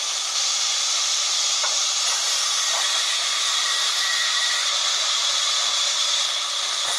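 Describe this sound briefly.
Sawmill band saw ripping a timber plank lengthwise: a loud, steady, high sawing hiss.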